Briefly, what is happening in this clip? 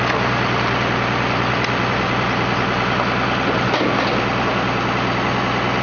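Tractor diesel engine running steadily to power a hydraulic log splitter.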